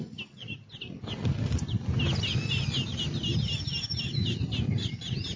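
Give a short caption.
Songbird nestlings begging as they are fed.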